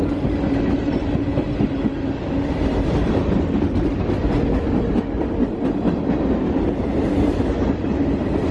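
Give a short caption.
A long freight train of tank cars, boxcars and autoracks rolling past close by: a steady rumble of steel wheels on rail.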